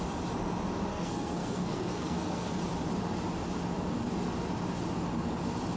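Steady running noise of an electric train at the station: a continuous rumble and hiss with a low steady hum, with no sudden events.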